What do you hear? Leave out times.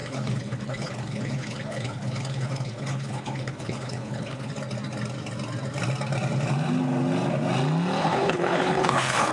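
1971 Ford Mustang Mach 1's V8 idling through its exhaust.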